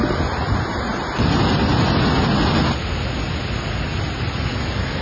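Steady rushing of a fast, muddy flood-swollen river, a hiss with no distinct events. It jumps louder about a second in and drops back abruptly about two and a half seconds in.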